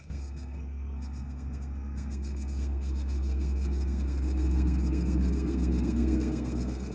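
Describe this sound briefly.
Small electric motor of a workshop power tool running with a steady hum.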